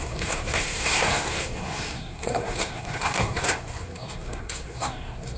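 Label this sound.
kitten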